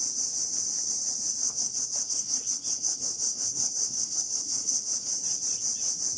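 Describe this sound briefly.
Loud, continuous high-pitched buzz of cicadas, pulsing rapidly and evenly without a break.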